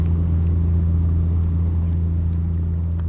奎璧山地質公園, Penghu County - The distant sound of fishing vessels
The distant sound of fishing vessels
Zoom H2n MS+XY
Penghu County, Huxi Township, 21 October